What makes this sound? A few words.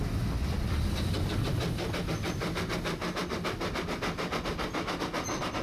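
steam whistle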